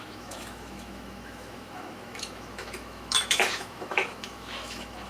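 Tableware clinks and clatters as a metal fork and dishes are handled during a crab meal. There are scattered short clicks, with a sharper cluster about three seconds in.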